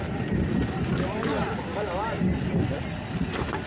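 A crowd of many people talking and calling out at once, overlapping voices with no single clear speaker.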